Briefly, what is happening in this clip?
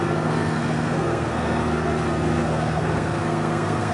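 Engine of a cruise ship's tender boat running steadily while under way, an even drone that does not change.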